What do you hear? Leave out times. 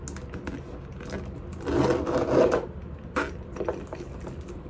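Metal double zip of a Louis Vuitton Alma BB being slid along its track.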